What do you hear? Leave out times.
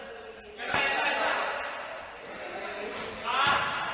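A basketball striking hard surfaces in a large, echoing gym.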